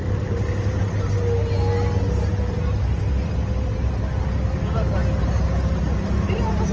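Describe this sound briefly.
Wooden abra water taxi's inboard diesel engine running with a steady low drone, under scattered passenger chatter.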